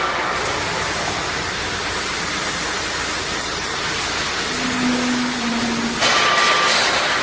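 Automatic cup filling and sealing machine running, a steady clattering mechanical noise, with a sudden loud hiss at the start and another near the end.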